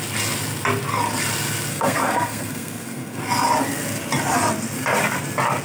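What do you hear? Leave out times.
A metal spoon stirring and scraping thick tomato masala frying in oil in an aluminium pot, with a steady sizzle.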